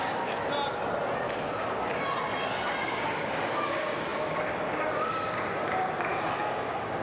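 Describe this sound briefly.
Crowd hubbub in a large indoor track hall: many overlapping voices of spectators and athletes talking and calling out, steady throughout.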